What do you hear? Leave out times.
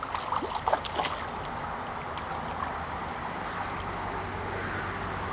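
Steady low rumble of wind on the microphone by the water.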